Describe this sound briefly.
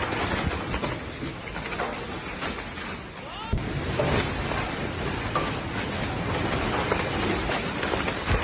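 Tornado-force wind and heavy rain battering a phone microphone: a loud, rough rush of noise with scattered knocks of flying debris.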